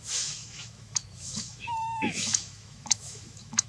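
Baby long-tailed macaque handling and chewing food among dry leaves: soft rustles and a few sharp clicks, with one short squeak about two seconds in that drops in pitch.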